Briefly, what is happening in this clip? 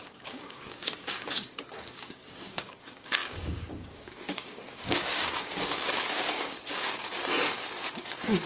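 Paper taco wrappers crinkling and rustling as they are handled and unwrapped, with scattered small crackles.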